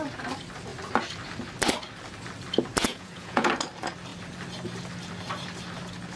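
Wooden chair frame handled on a workbench: a few sharp wooden knocks and light clatter, the loudest about two and three seconds in. A faint low steady hum comes in about halfway through.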